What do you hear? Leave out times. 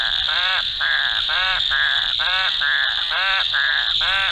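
Frogs calling in a chorus.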